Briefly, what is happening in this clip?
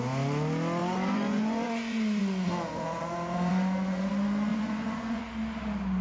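Honda Civic FN2 Type R's 2.0-litre four-cylinder VTEC engine pulling away under acceleration.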